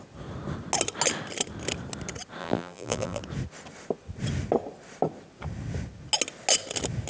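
Metal magician's cups clinking and knocking as they are handled, nested together and set down on a felt-covered table: a string of sharp, irregular clicks with soft handling rustle between them.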